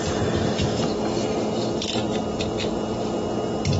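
A few sharp, small clicks of hard plastic toy parts being handled and pulled apart: a transforming robot figure's gun being separated into its pieces.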